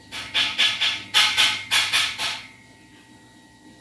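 Close handling noise: about nine quick scratchy rubbing strokes in two runs, about four a second, stopping a little before three seconds in.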